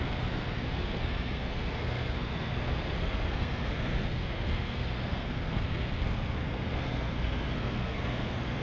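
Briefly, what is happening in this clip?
Steady, even rushing noise of the city heard from high above the streets, with a low hum underneath.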